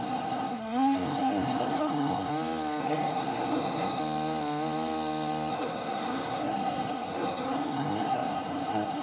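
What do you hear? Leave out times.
Chainsaw running while cutting tree limbs, its engine note wavering with the load.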